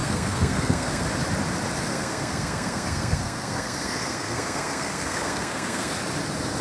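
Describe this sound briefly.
Ocean surf breaking and washing over dark volcanic rocks on a rocky shore.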